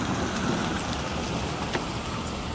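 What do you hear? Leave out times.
Outdoor ambience: a steady hiss that slowly fades.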